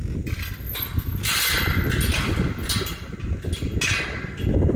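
Wind rumbling on the microphone, with a few short metallic rattles and scrapes as a ranch gate's chain latch is worked from horseback.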